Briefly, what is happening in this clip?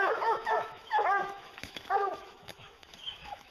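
A pack of hunting hounds baying and barking at a treed bear, many dogs calling over one another.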